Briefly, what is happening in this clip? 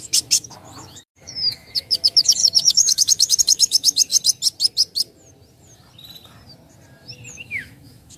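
Young male sunbird singing in fast bursts of high, chattering notes.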